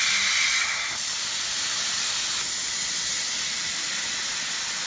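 Steady loud hiss of the cutting gas jetting from the head of a 1500 W Raycus fiber laser cutting machine as it cuts 3 mm red copper plate. The hiss shifts slightly in tone about a second in.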